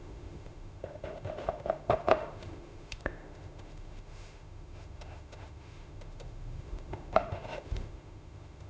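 A paintbrush tapping and scraping against a paint palette and paper: two short clusters of quiet clicks, about half a second in and again near the end.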